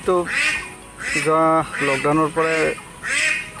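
A man's voice speaking in short phrases with brief pauses.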